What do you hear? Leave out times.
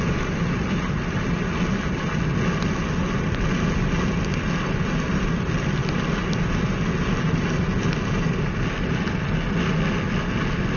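Car cruising at highway speed, heard from inside the cabin: a steady, unbroken low rumble of tyres on pavement and engine.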